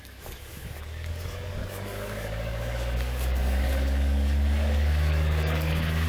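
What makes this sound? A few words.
van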